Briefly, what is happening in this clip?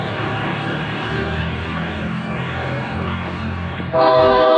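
Diesel locomotive air horn sounding a chord of several tones in the grade-crossing pattern: long, long, short, long.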